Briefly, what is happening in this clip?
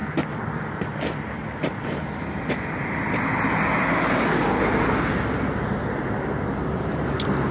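Cars passing on a road one after another: four pass-bys, each swelling and fading, the first two with a low engine hum, over steady traffic noise.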